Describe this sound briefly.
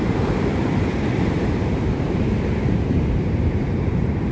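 Ocean surf breaking and washing up the beach.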